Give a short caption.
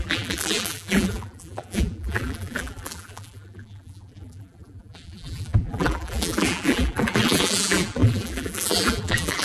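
Hands squeezing, kneading and stretching a large mass of thick glossy slime, the slime squishing and crackling in three long spells with short quiet pauses between.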